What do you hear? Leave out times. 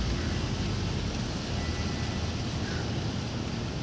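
Wind on the microphone over a steady outdoor background rumble.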